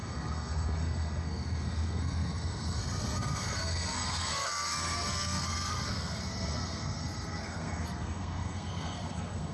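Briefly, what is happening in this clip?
Electric motor and propeller of an E-flite J-3 Cub radio-controlled model plane whining in flight.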